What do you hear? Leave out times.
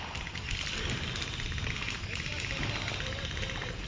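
A steady rumble of outdoor noise on a body-worn camera, with a few faint distant pops of blank fire.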